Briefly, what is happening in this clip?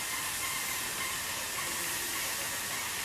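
Spray gun of a Putzmeister A 190 airless paint sprayer hissing steadily as it atomizes paint at the tip, with a faint steady whine underneath.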